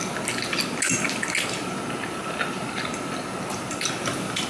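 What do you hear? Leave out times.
Close, wet mouth sounds of someone chewing chewy spicy Korean rice cakes (tteokbokki): faint, irregular smacking clicks.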